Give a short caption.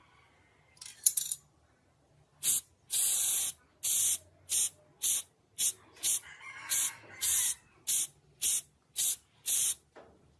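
Sanding on the cast-iron body of a breast drill.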